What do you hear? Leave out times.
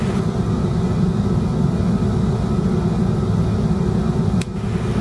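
1999 Ford F450 flatbed truck's engine running with a steady low rumble.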